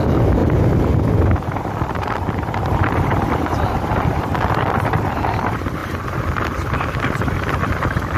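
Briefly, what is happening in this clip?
Wind rushing over the microphone of a phone filming from a moving Volkswagen Golf Mk5, with road noise beneath.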